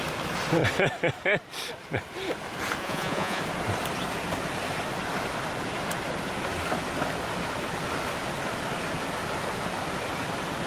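A few short, loud voice-like sounds about half a second in, then a steady rushing noise.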